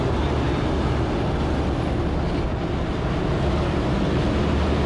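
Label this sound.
diesel locomotive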